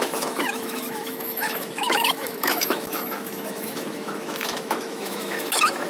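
Small steel trowel scraping and pressing wet fine-sand cement mortar onto a column capital: a run of short scratchy strokes and little squeaks, the strongest about two and a half and five and a half seconds in.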